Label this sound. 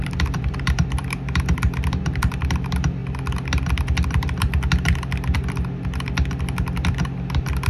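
mechanical keyboard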